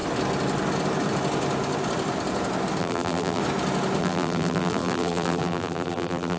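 IBM 082 punched-card sorter starting up and sorting a deck: a sudden start into a loud, fast, steady mechanical clatter of cards feeding through and dropping into the pockets, over a steady motor hum. The clatter thins about three quarters of the way through while the machine keeps running.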